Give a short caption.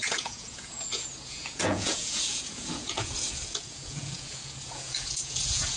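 African elephant feeding at close range: twigs snapping and leaves rustling as it pulls at a bush with its trunk, in scattered cracks.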